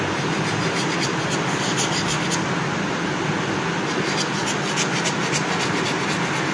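Kitchen knife tip scoring slits through thin rolled-out paratha dough on a marble counter, making short scratchy strokes in two spells, over a steady background hiss.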